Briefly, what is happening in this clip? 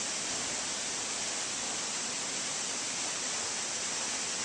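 Spouting Rock waterfall pouring down a cliff face onto rocks: a steady, loud rush of falling water.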